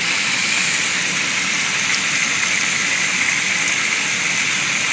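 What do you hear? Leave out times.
Pressurised water spraying from a vertical split in a Kennedy fire hydrant's cast barrel, a steady hiss. The split is most likely a freeze crack, from water that froze inside the shut-off hydrant.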